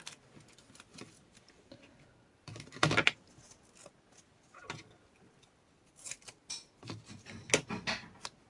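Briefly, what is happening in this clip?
Paper and card being handled on a craft cutting mat: scattered short rustles, scrapes and taps, about half a dozen spread across the stretch, with quiet between them.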